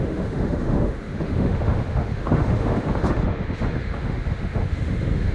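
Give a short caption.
Wind buffeting the camera microphone, loud and gusty, rising and falling throughout.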